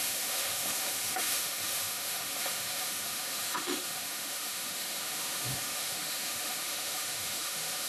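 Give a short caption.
Potatoes and meat sizzling as they fry in oil in an aluminium pot, steady throughout.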